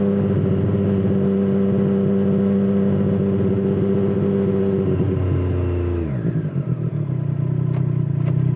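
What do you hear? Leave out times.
Triumph Street Triple 765 RS three-cylinder engine through an aftermarket Scorpion Serket exhaust, pulling through the gears under acceleration.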